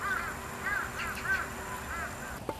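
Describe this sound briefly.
Short, high-pitched animal calls in quick runs of rising-and-falling cries over a faint steady background.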